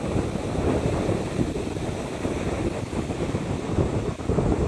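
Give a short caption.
Ocean surf breaking and washing up the beach in a steady roar, with wind buffeting the microphone.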